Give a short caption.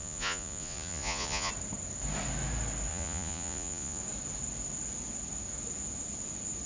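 Hacksaw cutting a small metal part clamped in a vise, in several spells of quick back-and-forth strokes, over a steady high whine.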